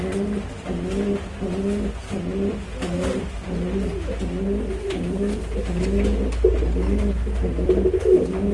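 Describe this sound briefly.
Iraqi domestic pigeons cooing in a wooden nest box.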